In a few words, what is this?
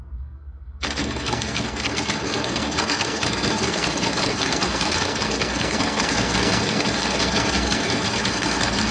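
sewing machine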